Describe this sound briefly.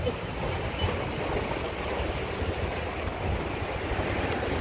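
Sea surf breaking and washing against shoreline rocks: a steady rushing noise that grows louder.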